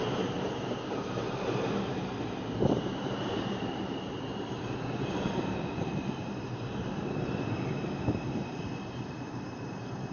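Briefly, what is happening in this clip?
New York City subway train pulling into a station and slowing to a stop: rolling rumble of the cars with a high motor whine that falls in pitch as it brakes, and two brief clunks.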